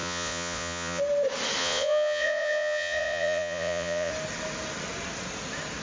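Steam locomotive's whistle. A loud rush of steam about a second in runs straight into a long, steady whistle of about three seconds, which then tails off. A steady hiss of steam runs under it.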